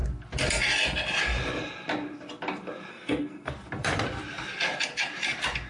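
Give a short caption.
Metal scraping and clicking of a long screwdriver prying against a cotter pin deep in a Cub Cadet 154 Lo-Boy's frame, bending the pin over. It comes in irregular bursts of scrapes and knocks.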